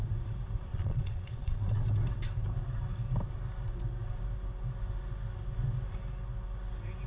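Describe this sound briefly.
A low steady rumble on a body-worn camera's microphone.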